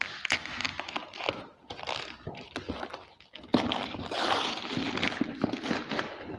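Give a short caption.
White paper wrapping being ripped and crinkled by hand as it is torn off a cardboard parcel box: irregular crackles and tearing noise.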